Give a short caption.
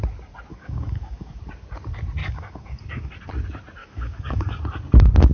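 Dogs panting and scuffling on gravel during rough play between a white boxer puppy and huskies, with scattered short clicks.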